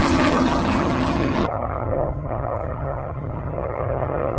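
Jet noise of a Sukhoi Su-27 fighter's two turbofan engines passing in flight: a loud, hissing rush that suddenly loses its high end about two seconds in, leaving a deep rumble.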